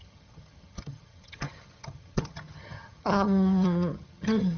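A few separate computer keyboard keystrokes, the loudest about two and a half seconds in, as a document is pasted into a database editor. Then a drawn-out voiced hesitation sound from the person at the computer, twice.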